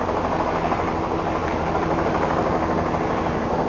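News helicopter hovering overhead: a steady drone of rotor and turbine engine.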